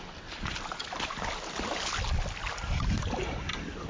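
Brown trout splashing and thrashing in shallow water at the bank as it is landed, a run of irregular splashes and knocks, loudest a little past two seconds in and again around three seconds.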